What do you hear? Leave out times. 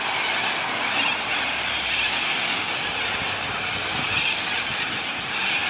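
A large flock of cockatoos screeching together in a loud, steady, dense din.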